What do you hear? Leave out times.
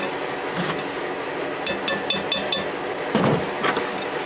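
Hammer striking a steel chisel set against a cut bearing retainer ring on an axle shaft, to drive the ring off: runs of quick light taps mixed with a few heavier blows.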